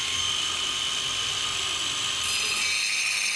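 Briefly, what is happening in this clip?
Brushless twin-blade wall chaser running at speed, a steady high whine at about 6,400 rpm unloaded.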